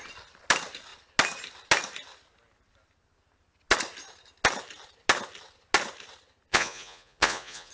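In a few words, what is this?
carbine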